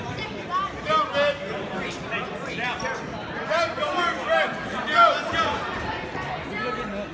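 Mixed voices of spectators and coaches talking and calling out, overlapping chatter in a gymnasium.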